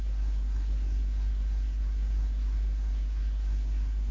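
Steady low mains hum, unchanging, with a few faint higher overtones.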